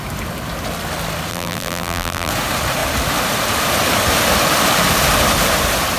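Surf washing up a concrete boat ramp: a wave surges in, building to its loudest about three and a half to four and a half seconds in, then falls away.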